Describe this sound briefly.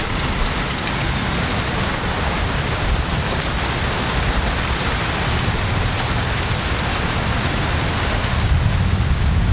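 Low rumbles of thunder.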